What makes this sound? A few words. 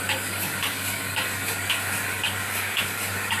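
milking machine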